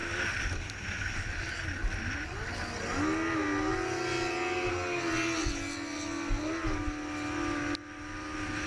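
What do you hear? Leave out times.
Race boat's engine running hard at high revs, heard from on board with a rush of wind and spray.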